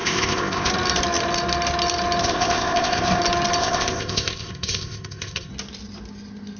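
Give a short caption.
Spinning film reel on an editing machine: a steady motor whine with dense crackling and ticking.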